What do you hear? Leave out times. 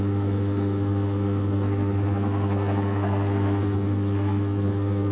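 1930s Schaublin 102 toolmaker's lathe running steadily under power, its motor and belt drive giving a constant hum, while the tool takes a light cut turning down the edge of a bolt head.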